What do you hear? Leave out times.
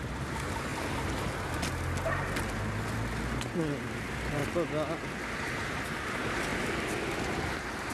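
Steady low rumble of outdoor street noise.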